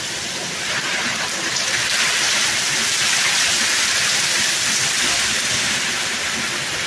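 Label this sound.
rain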